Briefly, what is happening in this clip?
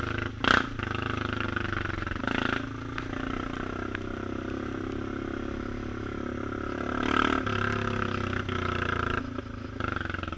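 Quad bike (ATV) engine running under way on a dirt trail, its pitch rising and falling as the throttle changes, with knocks and rattles from the bumps.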